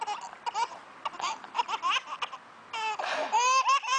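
Baby laughing in short repeated bursts, breaking into a louder, longer laugh about three seconds in.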